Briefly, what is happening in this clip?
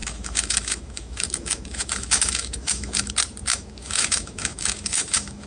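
A Rubik's Cube being turned quickly by hand: runs of rapid plastic clicks as the layers snap round, in bursts with short pauses between them.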